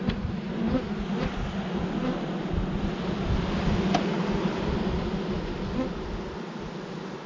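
Honeybees buzzing steadily over the frames of an open hive, a low even hum, with a few small clicks of the hive being handled, the sharpest about halfway through.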